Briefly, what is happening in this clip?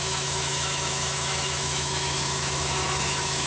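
Pressure washer's twin-headed turbo lance blasting block paving: a steady hiss of the water jets on the blocks, swelling and fading slowly as the lance sweeps, over the constant hum of the machine.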